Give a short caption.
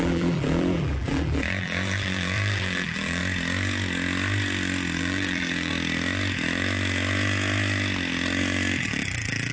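Mini speedboat's engine running under way.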